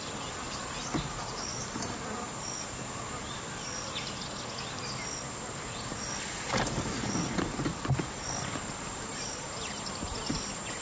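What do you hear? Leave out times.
Steady, high-pitched insect chorus drone.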